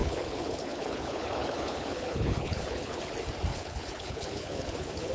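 Heavy rain falling steadily in a squall, a dense even hiss, with a few low rumbles of wind buffeting the microphone.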